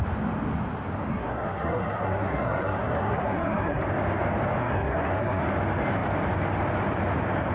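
Steady low rumble of distant motor noise, with a steady hum joining about a second in.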